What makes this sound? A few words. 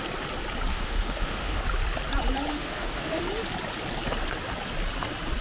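stream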